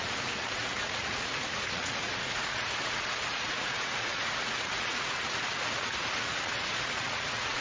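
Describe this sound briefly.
A steady, even hiss with no distinct events, like light rain or background noise.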